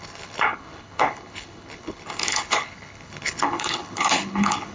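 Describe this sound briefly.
Gloved hands handling a braided brake hose and its fittings on a bicycle frame: a scatter of short clicks, taps and rustles.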